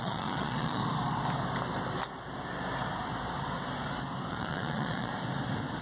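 Steady motor-vehicle rumble, with a single click about two seconds in.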